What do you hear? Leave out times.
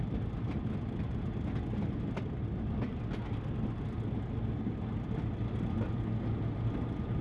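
Class 31 diesel locomotive's engine working steadily at the head of the train, heard from an open coach window along with the rush of the moving train. Occasional short clicks from the wheels on the track.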